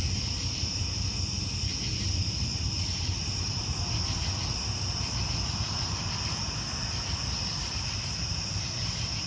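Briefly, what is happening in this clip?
Crickets chirping in a steady, high-pitched night chorus, with a low rumble underneath.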